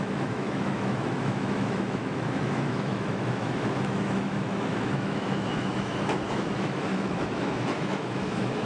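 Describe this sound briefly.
New York City subway train pulling into an underground station: a loud, steady rumble of wheels and motors with clatter over the rail joints.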